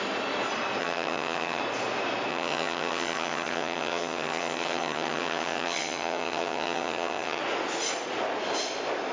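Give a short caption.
R142 New York City subway train pulling out of an underground station and running past on the rails. A steady, loud rumble of wheels and motors, with irregular clacks as the wheels cross rail joints.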